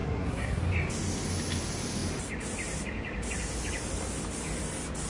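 Aerosol spray-paint can hissing in several bursts as black paint is sprayed onto a wall. The bursts begin about a second in, with short breaks between them, over a steady low background rumble.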